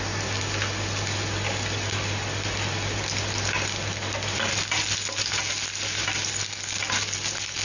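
Sliced garlic sizzling in hot olive oil in a nonstick frying pan, with small pops and the clicks of being stirred now and then.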